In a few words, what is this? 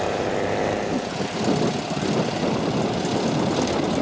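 aircraft engine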